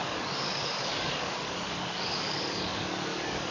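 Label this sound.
steam train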